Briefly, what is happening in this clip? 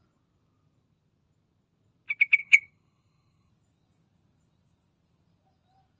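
Yellow-vented bulbul singing.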